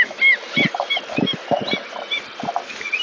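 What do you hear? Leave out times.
Several birds singing and calling.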